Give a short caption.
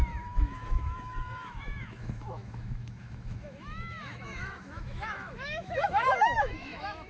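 Players shouting across the field while the referee runs with thudding footfalls on the grass.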